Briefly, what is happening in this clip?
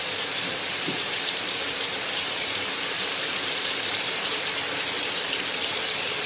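Marinated chicken pieces sizzling in hot oil in a pan on a high flame.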